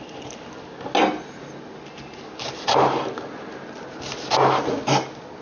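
Cleaver slicing through a stack of wild betel leaves onto a wooden cutting board: four sharp knocks at uneven spacing, the second and third the loudest.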